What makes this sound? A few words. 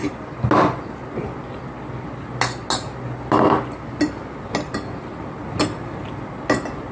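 cutlery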